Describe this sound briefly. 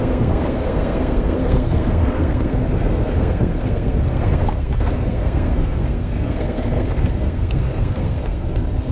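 Wind buffeting the camera microphone during a fast bicycle ride down a trail: a steady, loud rush with a few faint knocks from the bike.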